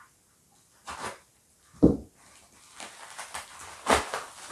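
Plastic shipping mailer crinkling and rustling as it is handled and pulled open by hand, with a single thump about two seconds in.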